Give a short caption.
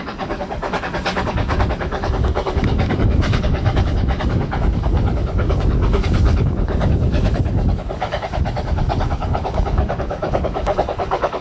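Hudswell Clarke 0-6-0ST saddle tank steam locomotive running with its carriages, wheels clicking steadily over the rail joints.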